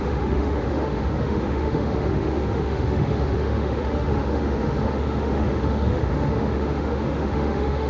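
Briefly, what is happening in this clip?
A 2.5-ton Bard wall-hung heat pump running steadily in heat mode: a low, even hum under a constant rushing noise.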